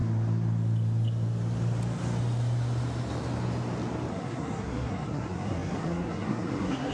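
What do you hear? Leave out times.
Road traffic on a busy city avenue: cars, taxis and trucks running past in a steady wash of engine and tyre noise.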